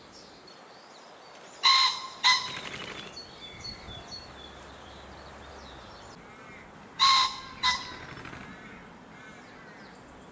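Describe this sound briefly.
Cock common pheasant crowing.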